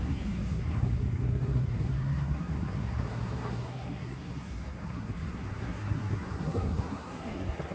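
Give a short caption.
Wind buffeting the microphone of a camera moving along on a bicycle, a steady low rumble, with bicycle tyre noise on the paved path.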